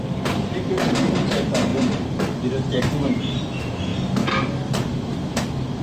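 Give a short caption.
A cloth being flicked and slapped against a generator's engine and metal canopy while it is dusted.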